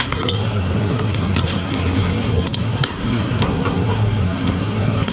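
Metal laptop display hinges being swivelled up by hand on the palm-rest assembly, giving scattered small clicks and taps of metal and plastic over a steady low hum.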